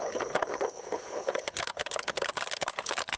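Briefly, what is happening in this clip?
Twin-shaft shredder chewing up plastic toy vehicles: dense cracking and crunching of plastic breaking between the slow-turning cutter discs. The crunching fades and stops briefly.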